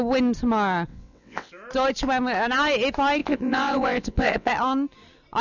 Nürnberg, Backside
comment of a drunk irish lady to the question who´s going to win the EM semifinal Germany vs Turkey.
Nuremberg, Germany